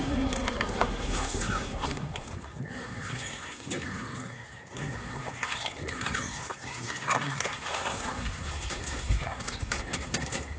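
Rice being washed by hand in a large stainless steel pot of water: sloshing and splashing as rubber-gloved hands rub the grains and lift dripping handfuls, with water trickling back into the pot.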